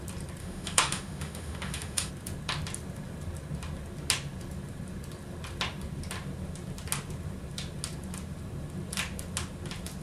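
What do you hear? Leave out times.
Wood fire crackling in a fireplace: sharp, irregular pops and snaps at uneven intervals.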